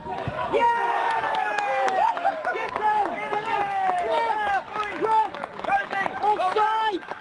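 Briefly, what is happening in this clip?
Indistinct shouting from players across a football pitch, many overlapping calls, one of them drawn out and falling in pitch, with no clear words.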